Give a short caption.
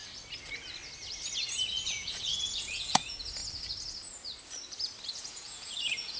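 Songbirds singing continuously.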